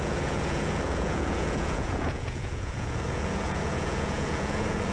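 Helicopter flying past with a loud, steady rotor beat; a steady hum joins about three and a half seconds in.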